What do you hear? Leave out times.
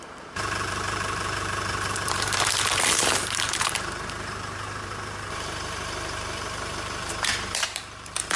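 Car engine idling with a steady low hum while its tyre rolls over and crushes small objects. Glass-like Christmas baubles crack and shatter, and plastic pieces crunch and snap in a series of sharp cracks.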